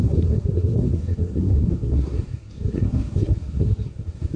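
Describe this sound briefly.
Wind buffeting the microphone in gusts, a rumble that swells and eases.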